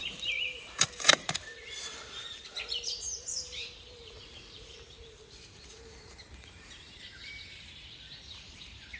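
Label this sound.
spade, birds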